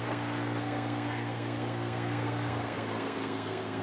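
Outboard motor of a small follow boat running at a steady, low speed: a constant hum over a hiss of water and wind. Its pitch shifts slightly about three seconds in.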